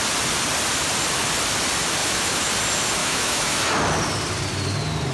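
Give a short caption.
Turbocharged 4.8-litre LS V8 running on an engine dyno during a power pull, with a high turbo whine that slowly climbs.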